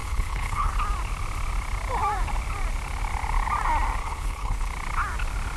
Marloes and St. Brides, UK - european storm petrel ...
Skokholm Island Bird Observatory ... storm petrel singing ..? birds nest in chambers in the dry stone walls ... they move up and down the spaces ... they also rotate while singing ... lots of thoughts that two males were singing in adjacent spaces ... open lavalier mics clipped to sandwich box ... on a bag close to wall ...